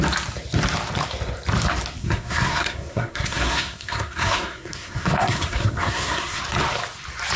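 Irregular wet squelching and slapping of raw chicken wings being kneaded and turned by gloved hands in a bowl of egg-and-soy-sauce marinade.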